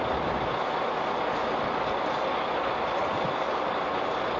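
A heavy truck running: a steady, dense mechanical noise that holds unchanged throughout.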